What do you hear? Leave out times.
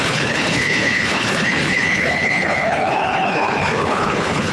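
Expedition Everest roller coaster train running along its track, a loud, steady rumble and rattle of the cars and wheels.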